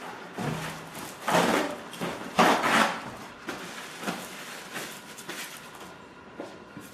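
Kitchen handling sounds: two short, noisy rustles or scrapes about one and a half and two and a half seconds in, followed by a few light knocks.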